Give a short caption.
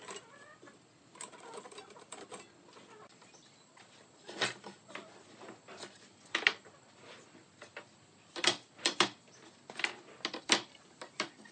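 Scattered knocks and clicks of pine slats and a metal square being handled and set down on a wooden workbench, some of them sharp.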